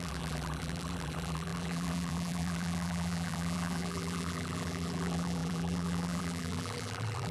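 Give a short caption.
GAZ-69 off-roader's engine pulling through deep mud, its note rising and falling as the throttle is worked.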